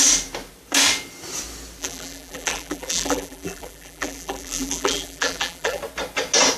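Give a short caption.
Hand tools and bolts clacking against the steel fender and frame of a Snapper rear-engine rider mower while fender bolts are started.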